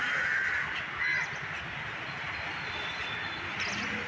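Crows cawing: a harsh caw at the start and a shorter, louder one just after a second in, over faint steady background noise.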